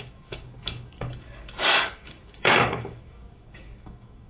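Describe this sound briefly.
Small dice clicking together in the hands, a short hiss.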